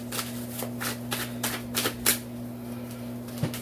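A tarot deck being shuffled by hand: a quick run of papery card clicks that eases off about halfway, with a single soft thump near the end.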